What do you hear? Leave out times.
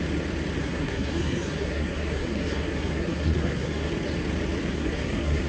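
Steady low hum of idling road traffic.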